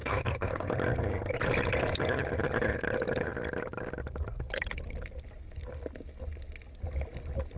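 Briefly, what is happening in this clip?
Water sloshing and splashing around a GoPro's waterproof housing, alternating with muffled underwater gurgling and bubbling.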